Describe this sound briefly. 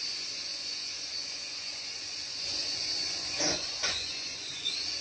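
Toy coaxial RC helicopter's small electric motors and rotors whining steadily at a high pitch. The whine rises in pitch a few times.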